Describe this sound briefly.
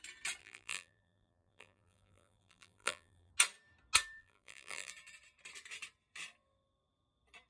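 Hand hammer striking a cold chisel on a thin steel plate laid on an anvil, chiselling out the metal between drilled holes.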